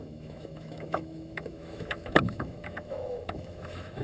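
Knocks and bumps on a plastic kayak's hull as a child climbs into the cockpit from a wooden dock, a few separate knocks with the loudest about halfway through.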